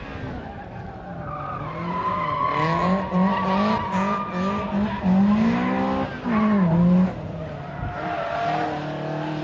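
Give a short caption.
Honda Civic hatchback's engine revving hard up and down again and again as the car slides through a course, with stretches of steady tyre squeal.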